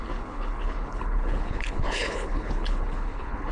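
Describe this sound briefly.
A person chewing and biting boiled pork ribs and sinigang close to a clip-on microphone: a continuous run of wet smacks and short mouth clicks, with a few louder mouth sounds spread through.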